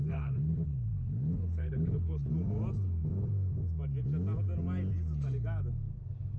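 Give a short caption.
Chevrolet Chevette's four-cylinder engine heard from inside the cabin, accelerating through the gears.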